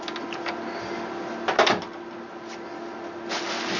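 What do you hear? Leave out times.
A plastic portable radio-cassette player is handled.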